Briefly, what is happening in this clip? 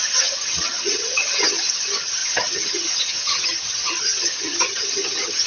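Chopped onions sizzling in hot oil in a frying pan, a steady hiss with scattered crackling pops.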